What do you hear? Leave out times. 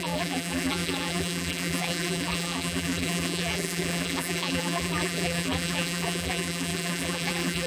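A woman's voice talking, over the steady running noise of a moving vehicle.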